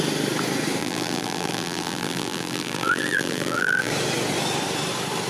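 Baby macaque giving two short, high squeaky calls a little past the middle, each rising then falling in pitch, over a steady low hum.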